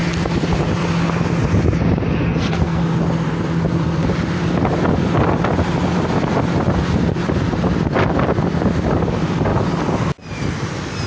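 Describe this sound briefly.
A motor vehicle travelling along a road: a steady engine hum and road noise, with wind buffeting the microphone.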